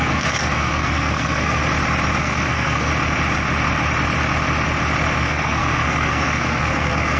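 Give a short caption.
Farm tractor diesel engines idling steadily with no revving.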